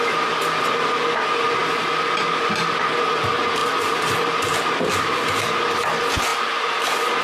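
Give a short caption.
Kitchen knife chopping a yellow bell pepper on a wooden cutting board: irregular knocks of the blade on the board, over a steady hum.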